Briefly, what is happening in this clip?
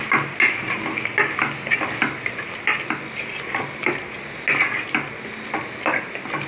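A spoon scraping and knocking against the inside of a pressure cooker as chicken pieces in curd and masala are stirred, over a steady sizzle of the food frying in the pot.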